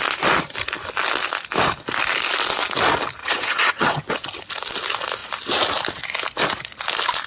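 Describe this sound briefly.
Dense crackling and crunching of foam-bead slime (floam) being squeezed and kneaded by hand, the beads clicking and popping against each other under the fingers.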